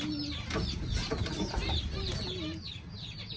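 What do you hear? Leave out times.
A flock of aviary birds chirping in a dense, continuous chatter of quick, high, falling calls, with a few lower gliding calls mixed in. Wings flap and occasional light knocks sound as perches are handled.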